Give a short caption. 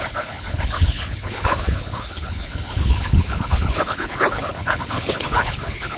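Two dogs wrestling, panting hard, with many short, irregular scuffling noises.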